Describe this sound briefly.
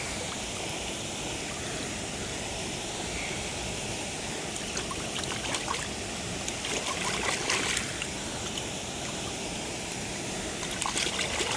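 River water rushing steadily.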